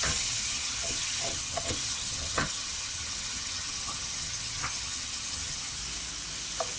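Sliced mushrooms and chopped leeks sizzling steadily in oil in a copper frying pan, stirred with a wooden spoon that scrapes and taps against the pan every second or so.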